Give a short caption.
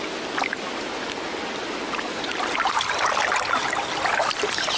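A faint steady water hiss.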